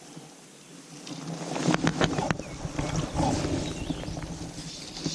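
Low rumbling noise on the microphone that swells about one and a half seconds in and fades near the end, with a few sharp clicks about two seconds in and another just before the end.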